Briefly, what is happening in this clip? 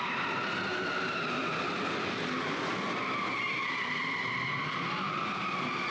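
Drift cars sliding, engines revving up and down over a steady screech of skidding tyres.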